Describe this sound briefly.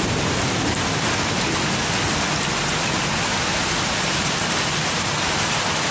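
Heavy rain falling steadily in a thunderstorm.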